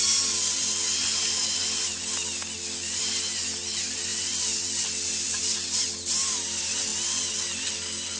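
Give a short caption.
Electric angle grinder working over a bicycle frame's metal tubes: a loud, harsh scraping hiss over a motor whine that wavers as it bites.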